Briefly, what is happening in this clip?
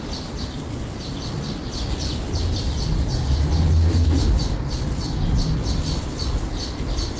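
Polishing sponge rubbed back and forth under medium pressure over a dull plastic headlight lens with polish cream, making quick, repeated squeaks.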